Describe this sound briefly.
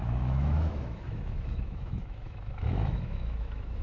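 An off-road 4x4's engine revving up and down over and over under load as it works through a dirt course.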